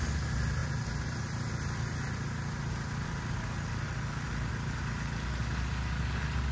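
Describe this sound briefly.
City street traffic: motor vehicles running and passing.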